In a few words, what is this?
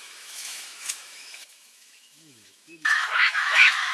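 foliage rustling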